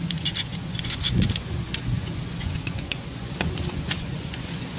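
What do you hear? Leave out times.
Utility knife blade cutting and scraping a notch into a green bamboo tube.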